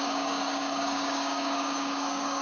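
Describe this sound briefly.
Pressure washer running with a Chemical Guys Big Mouth Max Release foam cannon on the gun, spraying soap foam: a steady motor hum over spray hiss that starts abruptly and holds unbroken.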